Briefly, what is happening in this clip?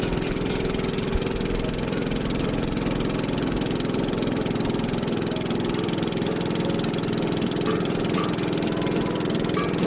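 Boat engine running steadily at constant speed, a continuous even drone.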